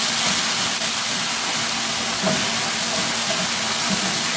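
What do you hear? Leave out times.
Garlic and broccolini sizzling in a skillet on the stove.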